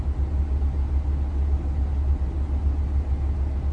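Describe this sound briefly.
Semi truck's diesel engine idling, a steady low hum heard inside the cab.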